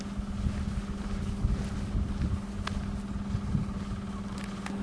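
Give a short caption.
A steady low mechanical hum.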